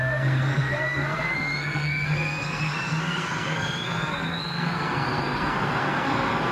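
Pulling tractor's engine winding up: a high whine rises steadily for about five seconds and then holds, with a rushing roar building beneath it near the end.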